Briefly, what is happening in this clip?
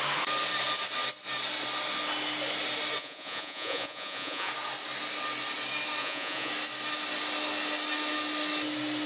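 Spindle of a Lih Woei LH-5101-S CNC router running with a steady whine while its cutter mills wood, with intermittent high crackle from the cutting.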